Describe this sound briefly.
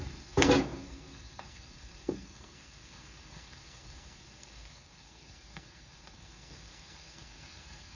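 Pork ribs sizzling on a kettle grill grate over direct charcoal heat as mop sauce is brushed on, a steady hiss.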